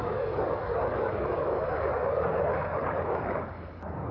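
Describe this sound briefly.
Saab JAS 39 Gripen single-engine fighter jet flying past, a steady jet engine rush.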